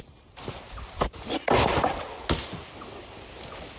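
Footsteps crunching on dry leaves and wood chips, with a few light knocks. The loudest burst comes about halfway through, followed by one sharp knock.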